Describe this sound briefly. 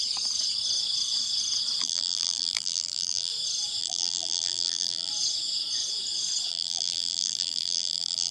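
A steady, high-pitched chorus of insects: an even, pulsing trill over a continuous buzz.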